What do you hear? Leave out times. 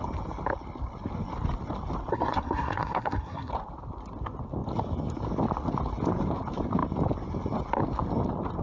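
YT Capra mountain bike riding fast down a dirt forest trail: tyres rumbling over dirt and roots, with frequent irregular knocks and clatter from the bike over bumps. The sound is muffled, with little treble.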